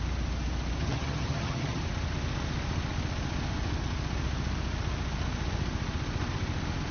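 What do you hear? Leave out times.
Oilfield drilling-mud solids-control equipment running: a loud, steady machinery noise with a strong low hum, as drilling mud flows over the shale shaker screens.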